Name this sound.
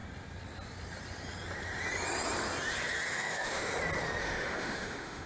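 RC car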